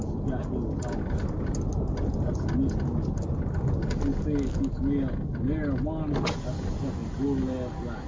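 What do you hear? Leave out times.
Steady vehicle running noise inside a police patrol car.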